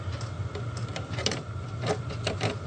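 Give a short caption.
Light clicks and taps of brass and copper tank panels and a flux brush being handled on a wooden workbench, over a steady workshop hum with a faint high whine.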